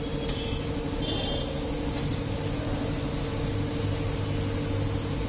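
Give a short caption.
Workshop machinery running with a steady low hum, with a few short faint squeaks or clinks.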